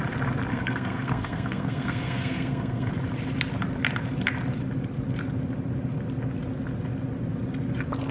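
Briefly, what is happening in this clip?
Vegetables sizzling in a saucepan as they are stirred.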